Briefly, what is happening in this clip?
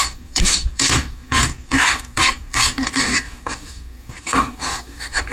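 A spoon scraping stewed dried fruit off the bottom of a cooking pot.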